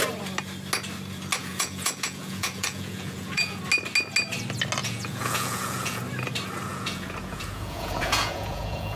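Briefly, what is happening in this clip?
A hammer tapping on a truck differential's ring gear carrier and bearing cap as it is seated in the housing.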